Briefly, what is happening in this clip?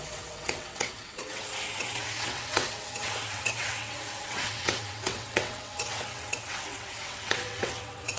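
Metal spatula stirring and scraping a thick taro-stem curry in a metal kadai, with repeated irregular clicks of the spatula striking the pan over a steady sizzle of frying.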